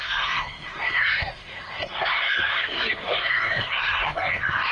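Several high-pitched voices of women soccer players and spectators shouting and calling out during play, overlapping one another, with a few short thuds underneath.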